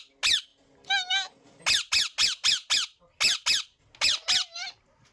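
Rose-ringed parakeet (Indian ringneck) squawking: a rapid string of about a dozen short, harsh screeches, with a couple of longer warbling calls among them, stopping shortly before the end.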